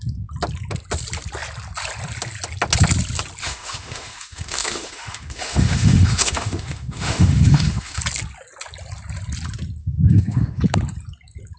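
Water sloshing and lapping against the hull of a small boat in irregular surges, with scattered sharp knocks.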